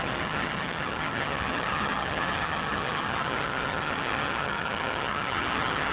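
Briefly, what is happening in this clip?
Long electric-hauled intermodal freight train, truck trailers on pocket wagons, rolling past at close range.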